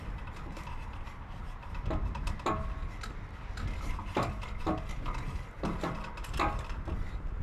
Srem, Lascada hotel driveway - flagpole
steel wire blasting at the flagpole in strong gushes of wind.
Śrem, Poland